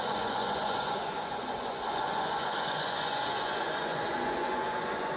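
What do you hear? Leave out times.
Radio-controlled model machinery running: a steady whine of small motors and gears over a rattling mechanical noise. The whine changes pitch abruptly a few times.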